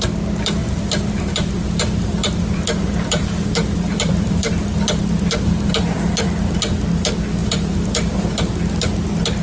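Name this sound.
cuckoo clock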